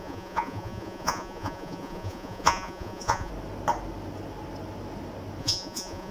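Metal fork and knife clinking against a bowl as chicken pieces are turned in beaten egg: about eight sharp clinks at irregular intervals.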